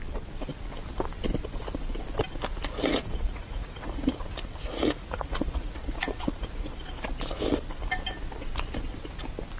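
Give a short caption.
Close-up eating sounds of whole peeled boiled eggs: wet chewing and mouth noises, with a metal spoon clicking and scraping against the ceramic bowl.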